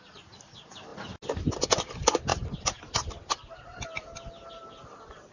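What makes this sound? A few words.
chicken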